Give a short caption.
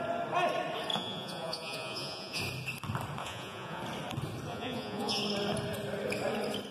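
Basketball game sounds in a gym with echo: voices calling out across the hall and a basketball bouncing on the hardwood court.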